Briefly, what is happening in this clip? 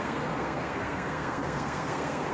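Passenger train coaches rolling across a rail bridge.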